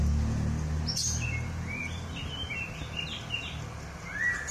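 Small bird chirping in the background: a run of short high notes, then one rising chirp near the end. Under it, a low rumble fades out in the first second and a half, and there are a couple of soft knocks.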